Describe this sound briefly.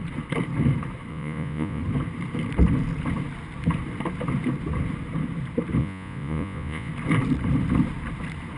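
Musto Skiff hull planing through choppy water in gusty wind: water rushing and slapping against the bow with frequent uneven surges, mixed with wind buffeting the microphone.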